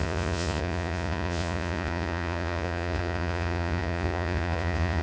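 A machine runs with a steady, even hum throughout, with two short hisses about half a second and one and a half seconds in.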